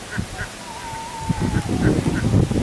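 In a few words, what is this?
bird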